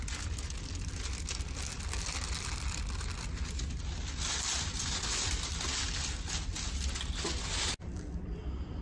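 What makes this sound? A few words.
paper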